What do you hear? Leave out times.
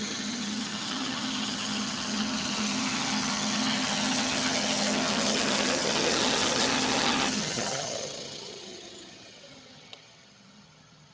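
Light-limited pro stock pulling tractor's turbocharged diesel engine revving up under full load as it pulls the sled, with a rising turbo whistle.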